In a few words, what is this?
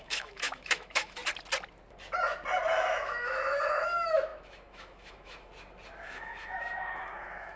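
rooster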